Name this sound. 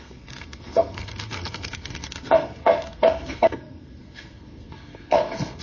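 steel bowl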